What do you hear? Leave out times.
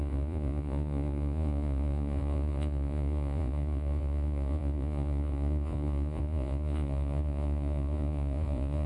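Trail motorcycle running steadily under way on a rough dirt track, a continuous low rumble with clatter from the bumpy ground.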